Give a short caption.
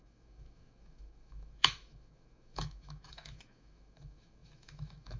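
Plastic case of an original Nvidia Shield TV Pro being pried open with a thin pry tool worked along its seam. Irregular sharp clicks and cracks, as from plastic clips snapping free, with scraping and handling knocks between them.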